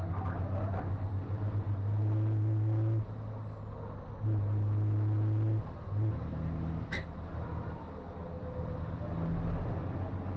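Cab-interior sound of a MAN racing truck's diesel engine pulling hard, its note dropping away twice as the throttle is lifted and coming back in between. A thin high whine rises and falls over it, and a single sharp click comes about six and a half seconds in.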